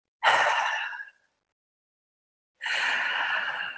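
A woman taking deep, audible breaths, two breaths: one about half a second in and a longer one from about three seconds in.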